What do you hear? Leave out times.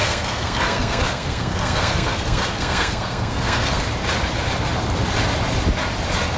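CSX freight train passing close by: a steady low rumble and rattle of freight cars rolling over the rails, with wind buffeting the microphone.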